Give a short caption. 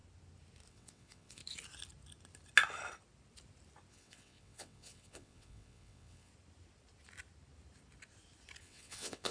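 Slime and plastic slime tubs being handled by hand.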